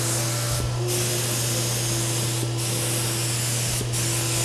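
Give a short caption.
HVLP paint spray gun spraying, a steady hiss of air and paint over the constant hum of its air supply.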